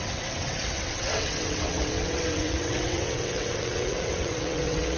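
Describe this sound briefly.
Pork skewers sizzling steadily on a gas grill.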